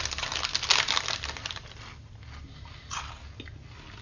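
Crunchy chewing of chocolate-coated protein puffs, loudest and densest in the first two seconds, with a short burst again after about three seconds. A plastic snack bag crinkles as well.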